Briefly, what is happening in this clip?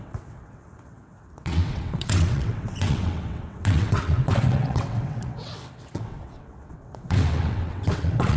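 A volleyball smacked repeatedly against a block wall and off a player's hands, echoing in a gym. The strikes come in runs of several sharp hits, with short pauses between runs.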